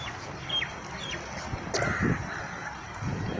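Birds calling: several short falling chirps in the first half, then a sharper call about one and a half seconds in.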